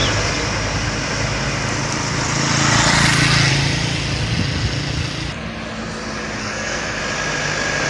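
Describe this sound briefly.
Diesel engine of a heavily loaded cargo truck pulling hard up a steep grade as it passes.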